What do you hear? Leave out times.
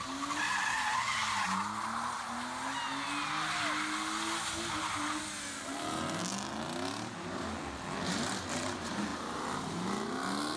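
Drift cars' engines revving hard, the pitch swinging up and down over and over as the throttle is worked through the slides, with tyres skidding on wet pavement.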